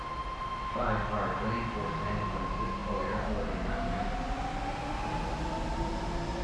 MacArthur BART, Oakland, CA, USA - MacArthur BART Station
Recorded with a pair of DPA 4060s and a Marantz PMD661
13 January, 13:00